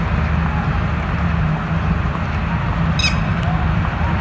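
A short, sharp bird call about three seconds in, with faint wavering calls near the end, over a steady low rumble.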